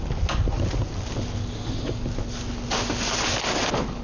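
A door latch clicks as a doorknob is turned and a door is opened, with light knocks and handling noises after it. About three seconds in comes a loud rustle lasting about a second, then a refrigerator door is pulled open. A faint steady hum sets in about a second in.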